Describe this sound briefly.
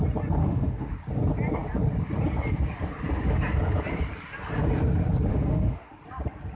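Heavy wind buffeting on the microphone in long gusts by the sea, over a crowd of people talking.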